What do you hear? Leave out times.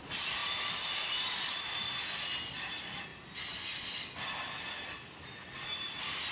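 Freight train of autorack cars rolling through a curve, the steel wheels squealing against the rail in high, shifting tones over a steady rumble of wheels on track. The squeal is loud, easing briefly now and then before picking up again.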